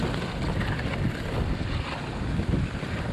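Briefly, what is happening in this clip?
Dog sled gliding over a packed snow trail: a steady rushing and rumbling of the runners on the snow, with wind buffeting the microphone.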